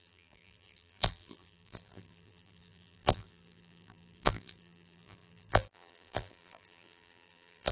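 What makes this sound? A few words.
wood chopping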